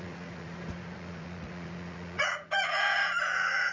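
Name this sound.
rooster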